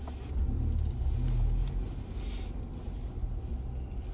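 Car engine and road rumble heard from inside the cabin while driving slowly. It swells louder for about a second and a half, starting about half a second in, then settles back to a steady low rumble.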